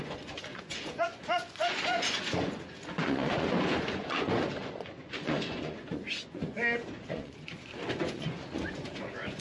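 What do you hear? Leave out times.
Heifers being loaded into an aluminium livestock trailer: repeated thuds and clatters of hooves on the trailer floor and bodies knocking its sides, mixed with people's shouted calls driving them in.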